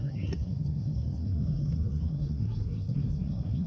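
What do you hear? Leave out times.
Outdoor ambience.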